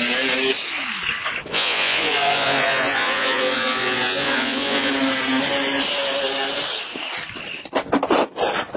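Angle grinder cutting through sheet steel: a steady, loud whine with a hiss. It breaks off about half a second in, comes back a second later, and winds down around six and a half seconds in, followed by a few light clicks and knocks.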